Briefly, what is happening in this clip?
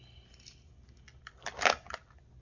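Handling noise from a leather satchel being lifted and held open.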